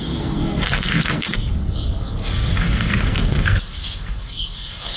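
Aerosol spray-paint can: a quick rattle of the mixing ball as the can is shaken about a second in, then the hiss of paint sprayed onto a concrete wall in short strokes.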